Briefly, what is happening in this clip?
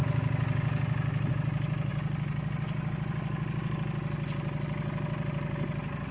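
2016 Honda Shadow Phantom's 745 cc V-twin idling with a steady, even pulse.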